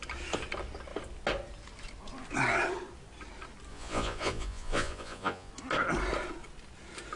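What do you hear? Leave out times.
Irregular metal clinks and knocks of motorcycle exhaust parts being handled and fitted by hand.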